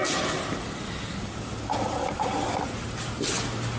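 Low room tone after a man's voice fades out at the start, with a few faint, brief voice fragments and a soft click about two seconds in, and a faint low hum near the end.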